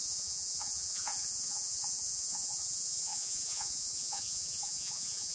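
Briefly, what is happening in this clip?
Steady high-pitched drone of insects, with scattered short clicks and brief repeated notes beneath it.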